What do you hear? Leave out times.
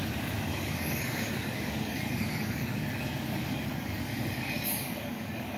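Double-stack intermodal freight cars rolling past at speed: a steady, loud rumble and rattle of steel wheels on the rails.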